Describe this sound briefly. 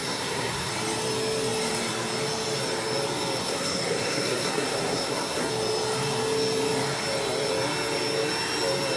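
Dirt Devil SD12000 hand vacuum switched on.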